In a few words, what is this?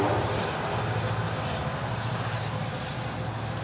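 train horn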